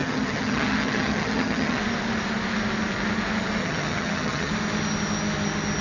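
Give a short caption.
DJI F450 quadcopter's brushless motors and propellers running in flight, a loud steady buzz heard from the onboard camera. Its pitch wavers up and down as the throttle changes.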